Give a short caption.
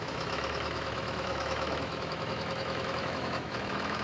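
John Deere 6330's four-cylinder turbocharged diesel (JD 4045HL480) running steadily while the tractor works its front loader and moves off, with a constant whine over the engine.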